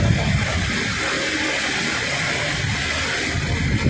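Steady background noise of a crowded hall, an even hubbub with no distinct events.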